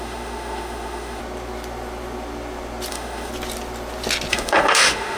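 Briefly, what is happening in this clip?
Small steel tools clinking.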